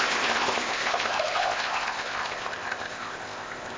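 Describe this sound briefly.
Shallow creek running and trickling among ice formations, a steady splashing babble.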